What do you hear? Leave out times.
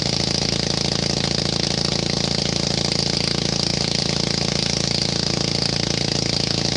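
Riding lawn tractor's engine running under load as the tractor picks up speed.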